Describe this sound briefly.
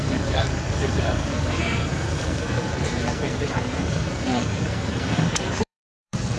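Steady outdoor background noise with a low rumble, faint voices and a few short high chirps.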